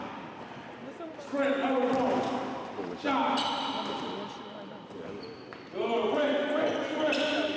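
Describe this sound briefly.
Basketballs bouncing on a hardwood gym floor amid indistinct voices, echoing in a large hall.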